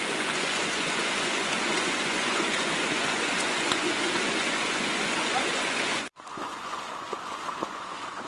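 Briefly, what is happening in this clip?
Steady rushing water in the rain.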